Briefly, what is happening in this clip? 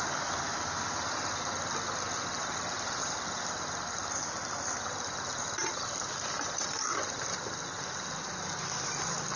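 Jackfruit curry hissing and sizzling in a clay pot on a wood fire as coconut oil goes in and it is stirred, with a metal ladle clinking against the pot a few times.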